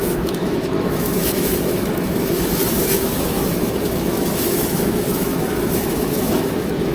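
Steady low rumble of market-stall background noise, with a few faint light clicks of a spoon working on the rolling board.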